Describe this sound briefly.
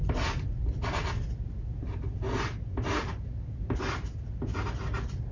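Soft pastel stick stroking across pastel paper.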